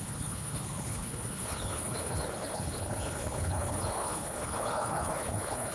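Outdoor ambience dominated by a steady, high-pitched insect chorus, with a bird calling short falling whistles every few seconds over a low rumble.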